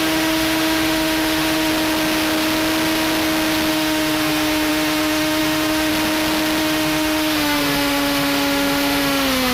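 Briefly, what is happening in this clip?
Radio-controlled model aircraft's motor and propeller whining loudly close to the onboard camera, one steady pitch over a hiss.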